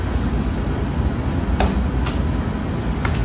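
A few sharp clicks over a steady low rumble: a wooden spoon knocking against a metal stockpot as pieces of raw alligator meat are pushed down into thick simmering sauce.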